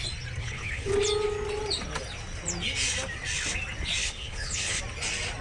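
Many caged songbirds chirping and calling, in quick short chirps throughout. A short steady low note comes about a second in, and a few brief hissy bursts come around the middle.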